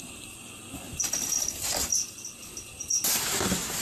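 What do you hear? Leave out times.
A cat's paws crunching and scuffing in deep snow, in a few short clusters, over a faint steady high-pitched whine.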